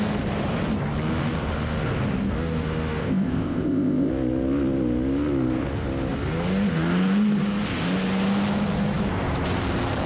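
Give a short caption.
Honda CRF250R's single-cylinder four-stroke engine at race pace, its pitch climbing and dropping over and over as it is revved out, shifted and throttled back through the corners.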